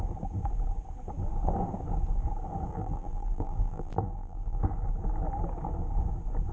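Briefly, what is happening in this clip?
Muffled underwater rumble and water noise picked up by a submerged camera, with a few faint clicks.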